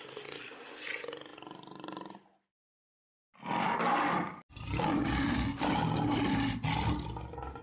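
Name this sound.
lion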